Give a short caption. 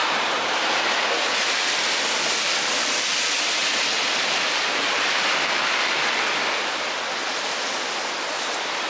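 Heavy thunderstorm rain pouring steadily.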